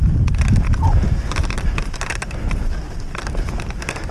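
Wheels of a dog-drawn rig rolling over a frosted, rutted dirt track: a steady rumble with frequent crunches and rattles, and wind on the microphone.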